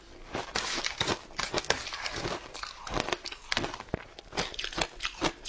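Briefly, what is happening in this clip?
Matcha-dusted ice being bitten and chewed, a dense, continuous run of crisp crunches and crackles with no break.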